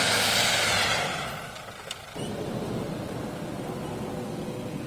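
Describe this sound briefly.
Off-road SUV engines revving hard under load on a steep sandy climb, the revs rising and falling.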